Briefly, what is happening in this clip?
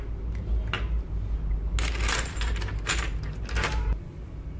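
Miniature ceramic vases and pots clinking against one another as they are picked up and set down. One light clink.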